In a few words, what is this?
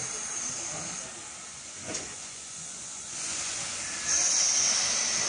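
steam locomotive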